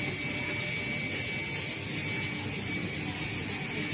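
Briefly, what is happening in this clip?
Steady loud hiss with a faint high whine underneath, from a 5-axis CNC woodworking machine running as its spindle head moves.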